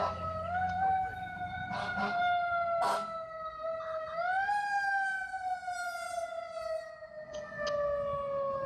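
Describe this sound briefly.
Fire truck siren wailing as the ladder truck passes.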